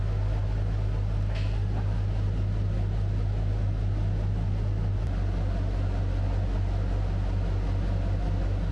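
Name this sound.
machine hum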